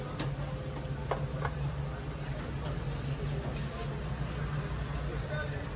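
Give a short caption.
A steady low mechanical hum under indistinct background voices, with occasional sharp knocks.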